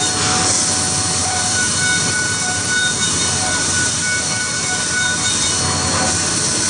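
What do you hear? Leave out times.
High-speed CNC milling spindle cutting an aluminium sheet.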